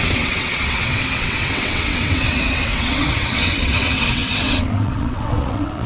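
Aerosol spray-paint can spraying paint onto a metal motorcycle luggage carrier: one continuous hiss that stops about four and a half seconds in.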